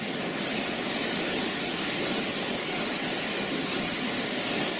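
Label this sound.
waterfall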